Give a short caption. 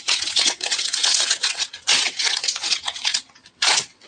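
A Topps Tribute trading-card pack's foil wrapper crinkling and being torn open by hand. A few light clicks come first.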